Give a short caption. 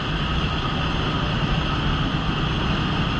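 Diesel-hauled passenger train climbing a grade, heard from an open-air car: a steady mix of locomotive engine drone and wheels on rails.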